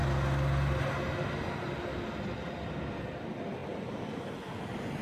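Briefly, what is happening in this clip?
Diesel city bus pulling away.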